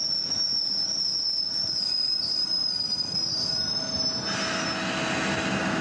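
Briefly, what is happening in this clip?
SEPTA Silverliner electric commuter train pulling into the platform.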